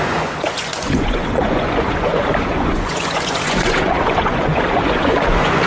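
Water sloshing and splashing against the side of a boat, with a low steady hum underneath that grows louder about five and a half seconds in.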